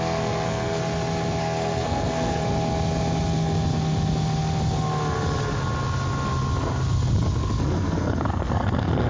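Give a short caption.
Mariner 15 HP outboard motor running at a steady cruising speed, pushing the boat, with the wake rushing and wind on the microphone.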